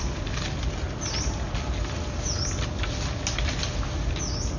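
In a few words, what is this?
bird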